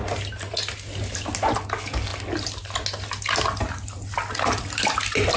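Water splashing and sloshing in a plastic tub as a Miniature Pinscher puppy is washed by hand, in irregular splashes with the loudest about five seconds in. It cuts off suddenly just before the end.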